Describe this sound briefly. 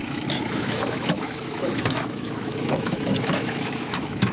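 Knocks and clatter of a speargun and gear against an aluminium boat's chequer-plate deck as a wetsuited diver climbs aboard, with water splashing and wind on the microphone.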